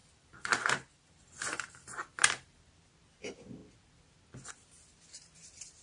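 Small grey cardboard pieces being handled on a cutting mat: a series of short rustles and scrapes at irregular intervals, the loudest about a half and two seconds in.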